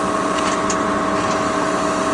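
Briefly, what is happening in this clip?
Steam locomotive 241P17 standing under steam: a steady hum carrying several held tones.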